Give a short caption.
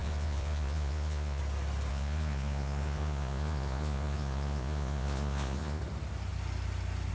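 Flat-fender jeep's engine running under way, heard from the open vehicle with road and wind noise.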